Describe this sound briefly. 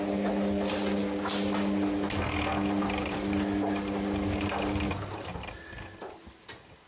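Hoover Dynamic Next 8 kg washing machine running during its wash: a steady mechanical hum with scattered clicks and knocks.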